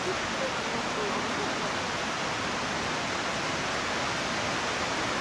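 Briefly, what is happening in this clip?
Rushing water of a cascading mountain stream, a steady, even rush.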